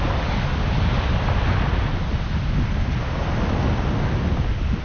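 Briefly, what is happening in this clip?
Wind buffeting the microphone over small waves washing onto a sandy beach.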